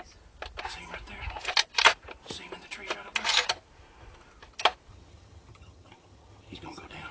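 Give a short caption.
Hushed whispering inside a hunting blind, broken by several sharp clicks and rattles of handled gear.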